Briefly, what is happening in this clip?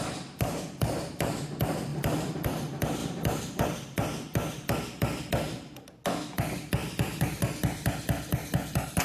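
Hammer striking a pin punch to drive a roll pin out of a Monarch 10EE lathe's tailstock: one sharp metallic strike.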